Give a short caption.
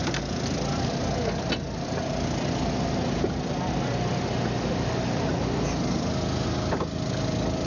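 Eastonmade log splitter's gas engine running steadily.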